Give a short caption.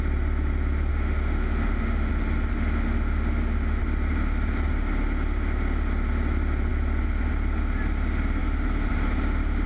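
Single-engine Cessna's piston engine and propeller running with a steady, unchanging drone in flight.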